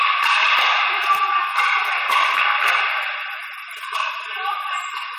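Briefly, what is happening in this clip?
Pickleball paddles striking a hard plastic outdoor ball in rallies, sharp irregular pops that ring on in a large indoor hall, over a murmur of voices.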